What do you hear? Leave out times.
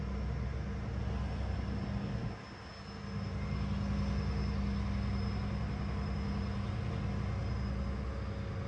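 Steady low rumble of a ferry's engines.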